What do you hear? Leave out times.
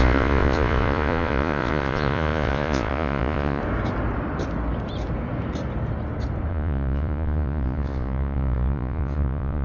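A car passing on the road.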